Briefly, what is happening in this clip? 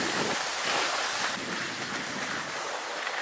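Wind rushing over the microphone together with the hiss of skis sliding on snow during a downhill run.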